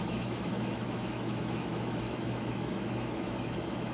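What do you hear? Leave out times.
Machine tool running steadily and taking a cut in 1045 steel with a steady motor hum.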